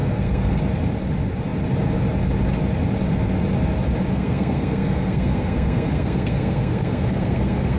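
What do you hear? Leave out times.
Jet airliner engines heard from inside the cabin: a steady low rumble while taxiing.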